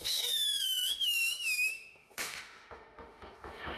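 A whistling firework screaming on one high note that slides slowly down for about two seconds, then a single sharp bang.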